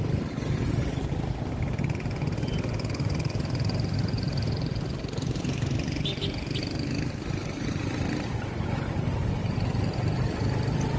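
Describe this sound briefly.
Motorcycle engine running steadily while riding at an even pace, with road noise.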